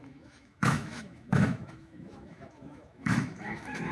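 A volleyball being struck by players' hands during a rally: three sharp slaps, one about a second in, another half a second later, and a third near the end.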